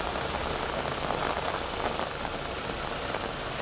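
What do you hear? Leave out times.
Caterpillar 427F2 backhoe loader's diesel engine running at idle.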